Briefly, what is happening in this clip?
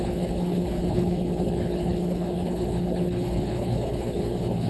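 Cessna 172's piston engine and propeller running at low power over heavy wind rush.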